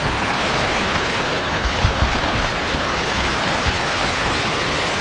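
Waterfall and cascading brook water rushing steadily, a constant even hiss.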